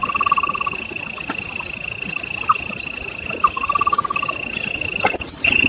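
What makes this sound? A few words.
insects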